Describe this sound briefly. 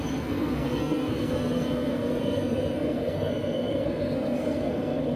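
An LNER Intercity 225 train, hauled by a Class 91 electric locomotive with Mark 4 coaches, rolling slowly past the platform. It makes a steady rumble and hum.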